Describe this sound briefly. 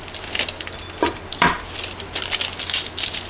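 A paper sheet crinkling as a wooden lid is handled on an aluminium hagama rice pot.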